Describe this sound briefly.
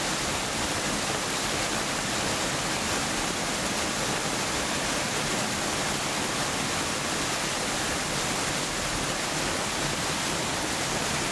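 Stormwater runoff from parking lots rushing and churning as white water through a concrete energy dissipation structure and down a rock-lined channel: a loud, steady rush with no let-up.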